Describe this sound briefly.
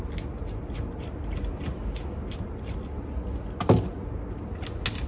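Small screws being unscrewed from a cassette deck's head block with a screwdriver: faint scattered clicks and ticks.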